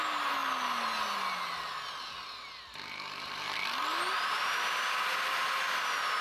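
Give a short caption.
180 mm angle grinder switched on through a soft-start module.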